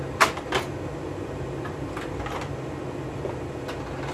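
Sharp clicks and clacks of a hand handling an O gauge model locomotive and tender on the track: two loud clicks about half a second in, then a few fainter ones. A steady low hum runs underneath.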